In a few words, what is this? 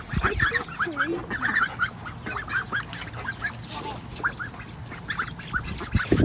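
duck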